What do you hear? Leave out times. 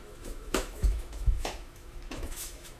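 Gold aluminium briefcase-style card box being handled and turned on a table: scattered sharp clicks and knocks from its metal shell and chrome latches.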